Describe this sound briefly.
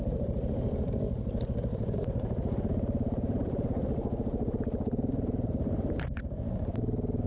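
KTM 690 Enduro R's single-cylinder four-stroke engine running steadily at low to moderate revs through a Wings exhaust with a large dB killer.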